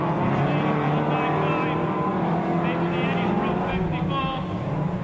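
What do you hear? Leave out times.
Several Hot Rod racing cars' engines running hard together, their pitches rising and falling as the cars accelerate and lift off around the oval.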